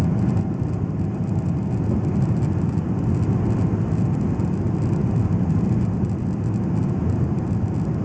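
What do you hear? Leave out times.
Jet airliner's engines at takeoff thrust, heard inside the cabin: a loud, steady low roar through liftoff and the climb-out, with a faint steady whine above it.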